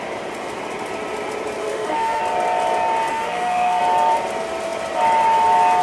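O gauge model diesel locomotives running along three-rail track with a steady whir of motors and wheels; from about two seconds in, a locomotive's sound-system horn sounds in long blasts.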